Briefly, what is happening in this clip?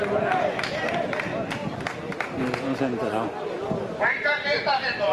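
Background chatter of several people talking at once in a seated crowd.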